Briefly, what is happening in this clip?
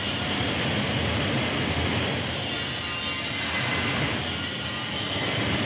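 Steady mechanical din of workshop machinery with a high-pitched whine running through it.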